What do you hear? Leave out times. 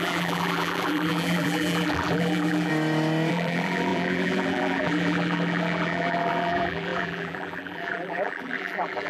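Renault Clio racing cars driving hard up a hillclimb one after another, their engines revving high.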